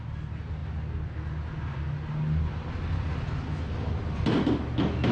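A low steady hum, then about four sharp metal clicks and knocks in quick succession about four seconds in, as a hex key and a metal shock-canister bracket are handled.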